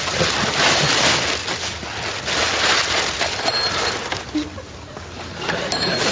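Crinkling and rustling of tissue and wrapping paper as a present is unwrapped, in irregular noisy bursts that die down near the end.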